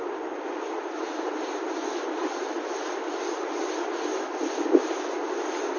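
Chalkboard duster rubbing back and forth across a chalkboard, wiping off chalk in a steady run of repeated strokes.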